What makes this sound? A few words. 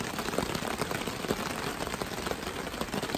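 rain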